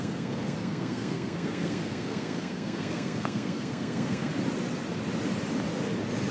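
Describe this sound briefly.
Double-stack intermodal freight train rolling past: a steady rumble of steel wheels on rail, with clacking over rail joints and a few sharp clanks from the passing well cars.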